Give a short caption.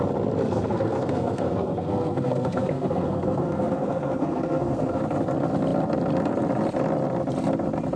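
Ice boat's steel runners running fast over rough lake ice: a loud, steady, grainy rumble and chatter that starts suddenly.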